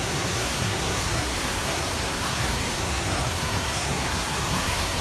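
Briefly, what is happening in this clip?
Steady rushing of the Rain Vortex, a tall indoor waterfall pouring down into its pool, with a faint murmur of distant voices.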